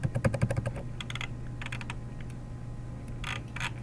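Computer keyboard being typed on: a quick run of key clicks in the first second, then a few scattered clicks, over a steady low hum.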